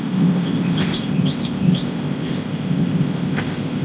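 A bird chirping faintly, a handful of short rising notes about a second in, over a steady low background hum.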